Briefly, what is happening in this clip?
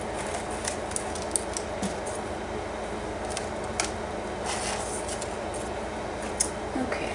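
Sheer organza ribbon and paper rustling as a ribbon tie is pulled loose and a handmade paper journal is opened: scattered short, crisp rustles and clicks over a steady background hum.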